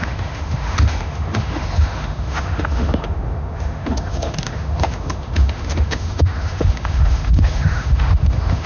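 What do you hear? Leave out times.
Footsteps on short grass and a horse grazing close by: irregular soft crunches and thuds.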